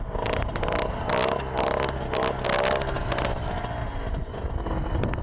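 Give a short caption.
Dirt bike engines running and revving as two riders slow and pull up side by side. Wind noise on the helmet microphone.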